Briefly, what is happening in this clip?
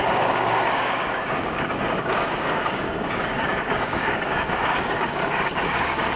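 Motorcycle tricycle riding along a road.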